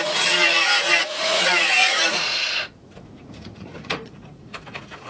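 Angle grinder with a cut-off disc cutting through the rusty sheet steel of a car's inner sill, its whine wavering in pitch as the disc bites, cutting off suddenly about three seconds in. A few light metallic clicks follow as the cut-out piece is worked loose.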